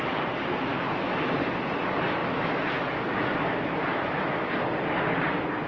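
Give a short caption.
Steady noise of jet airliner engines.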